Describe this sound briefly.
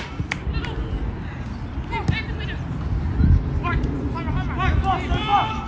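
Distant shouts and calls from football players across the pitch, over a low rumble of wind on the microphone.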